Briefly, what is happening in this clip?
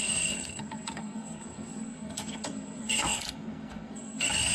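A cordless power tool runs in several short stop-start bursts while suspension bolts under the car are loosened.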